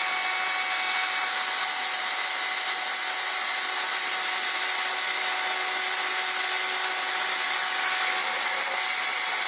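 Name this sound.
CNC router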